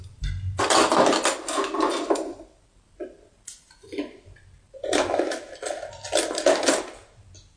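Rustling and handling noises as painting supplies are moved about, in irregular bursts of a second or two with short pauses between them.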